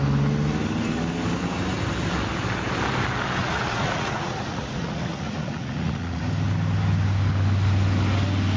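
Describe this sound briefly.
Classic cars driving past, engines running and rising and falling in pitch.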